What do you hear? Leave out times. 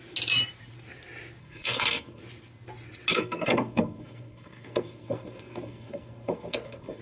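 Hand socket ratchet clicking and metal tools clinking as a suspension bolt is turned, with a combination wrench holding the bolt head. Sharp clicks and clanks come in scattered groups.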